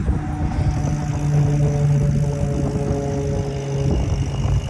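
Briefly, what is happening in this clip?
Wind buffeting the microphone of a moving e-bike, with rolling noise underneath.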